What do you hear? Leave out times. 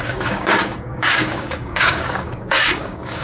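Boiled, hulled soybeans being stirred and pushed across a baking tray by hand, mixing in sprinkled tempeh starter.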